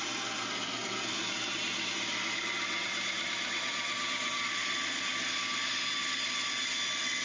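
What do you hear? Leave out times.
Band saw running and cutting through a cedar board, the blade following a curved line. Steady throughout.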